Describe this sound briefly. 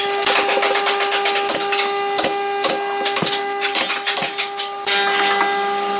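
Pneumatic brad nailer driving brads into pine boards: a quick series of sharp clacks, one with each shot, coming in runs as it moves along the frame.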